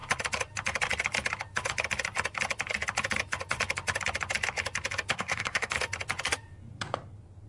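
Fast typing on a computer keyboard: a rapid run of key clicks with two short breaks in the first two seconds. The run ends on a hard keystroke about six and a half seconds in, followed by one brief burst of keys.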